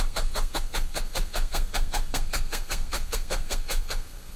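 Felting needle jabbed repeatedly through wool roving and pre-felt into a foam mat, a quick even ticking of about six pokes a second that stops shortly before the end.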